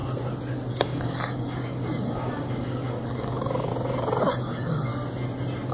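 A pug's noisy breathing close to the microphone, over a steady low hum.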